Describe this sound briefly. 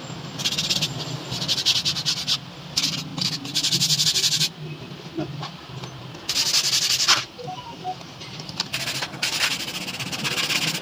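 Hand sanding of a cylinder head's gasket face with sandpaper on a flat block, a dry rasping rub back and forth over the metal.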